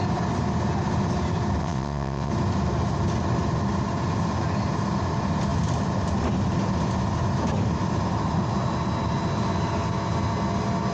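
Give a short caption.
Inside a BKM-321 trolleybus under way: low road and tyre rumble with a steady whine from the electric traction drive that drifts slightly in pitch.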